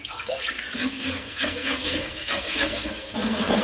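Cloudy rice-rinsing water poured from a rice cooker's inner pot, splashing into a kitchen sink. About three seconds in, the tap starts running into the pot as the rice is rinsed again, a denser, steadier stream.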